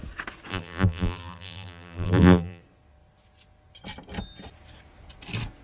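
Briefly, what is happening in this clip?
Irregular clicks, knocks and scrapes of metal and plastic chainsaw parts and a screwdriver being handled during reassembly of a McCulloch chainsaw.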